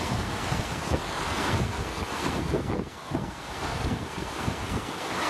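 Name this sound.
wind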